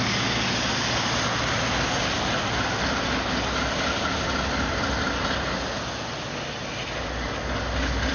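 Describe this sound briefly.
Norfolk Southern diesel-electric freight locomotives led by a GE Dash 9-44CW running with a steady engine drone.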